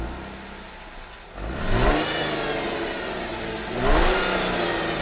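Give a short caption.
Jeep Wrangler V6 engine heard through its factory exhaust and muffler.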